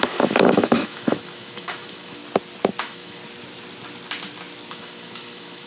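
Parrot eating pellets from a plastic feed cup: a quick run of crunching clicks over the first second and a half, then scattered single clicks and taps.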